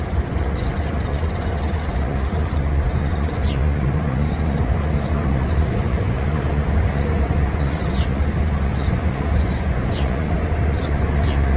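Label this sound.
traffic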